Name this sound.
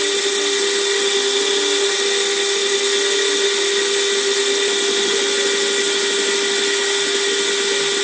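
lathe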